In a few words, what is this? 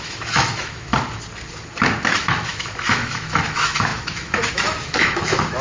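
basketball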